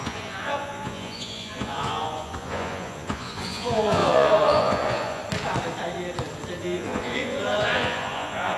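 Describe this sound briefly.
A basketball bouncing on a hard court as it is dribbled and played, making repeated thuds throughout.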